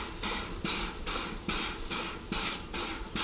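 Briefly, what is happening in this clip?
Ivatt Class 2MT 2-6-2T steam tank locomotive No. 41313 pulling away.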